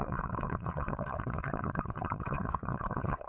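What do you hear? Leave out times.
Water gurgling and sloshing as heard through a submerged camera, muffled.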